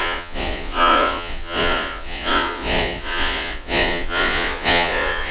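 A man breathing hard and fast, in quick airy puffs about two a second, right after an excited turkey kill. The sound cuts off suddenly near the end.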